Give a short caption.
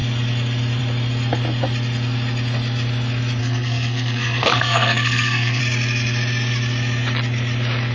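Small battery motor of a TOMY plastic toy train whirring steadily as it runs along plastic track.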